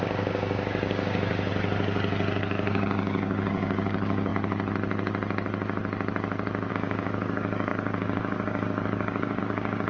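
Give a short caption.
Scania V8 truck engine with an open-pipe exhaust running at steady cruising revs, heard from inside a car driving alongside the truck.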